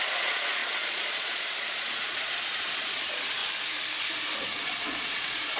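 Chicken pieces sizzling in a hot aluminium cooking pot on a stove: a steady hiss of frying with steam rising off the pot.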